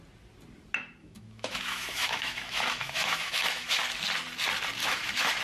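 A single sharp clink about a second in, then a hand-twisted pepper mill grinding black pepper in quick, repeated rasping strokes for the rest of the time.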